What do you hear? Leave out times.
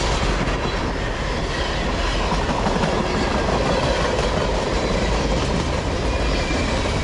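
Freight cars of a long mixed freight train rolling past at close range: a steady rumble with the clatter of steel wheels over the rails.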